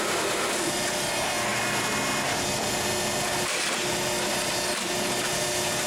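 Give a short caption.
Logemann 345-AT two-ram baler's hydraulic system running loudly under load, a steady pump whine whose pitch shifts a couple of times. A few sharp metallic clanks ring out over the noise.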